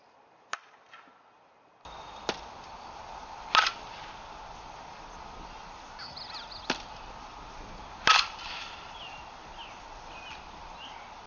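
Fastpitch softball bat striking pitched balls: a series of sharp cracks, the two loudest about four and a half seconds apart with a short ringing ping, fainter knocks between them. Birds chirp in the background.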